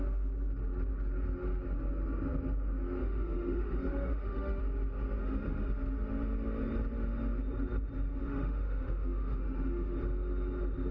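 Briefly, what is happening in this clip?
Mitsubishi Lancer Evolution X race car's turbocharged 2.0-litre four-cylinder engine under hard acceleration, heard from inside the stripped cabin over a constant deep road and cabin rumble. Its pitch climbs and drops back again and again as it pulls through the gears.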